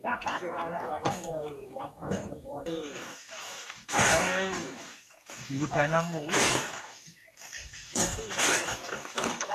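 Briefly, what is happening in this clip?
Men's voices talking and calling.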